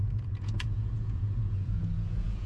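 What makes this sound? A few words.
car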